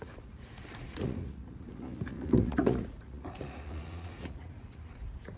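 Metal door of an enclosed cargo trailer being unlatched and swung open, with clunks and rattles that are loudest about two to two and a half seconds in, over a low steady rumble.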